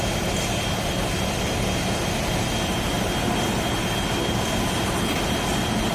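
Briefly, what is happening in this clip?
WAP-5 electric locomotive hauling a Duronto Express along a station platform, a steady loud rumble of the train on the rails as the locomotive comes by and the coaches roll past.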